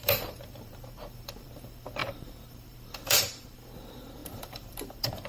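Scattered sharp plastic clicks and knocks as the underside of a Unicomp Ultra Classic keyboard is handled and its fold-out tilt feet are worked. The loudest click comes about three seconds in, with a cluster of smaller ticks near the end.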